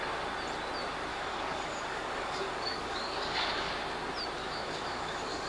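Small birds chirping now and then, in short high chirps, over a steady background noise.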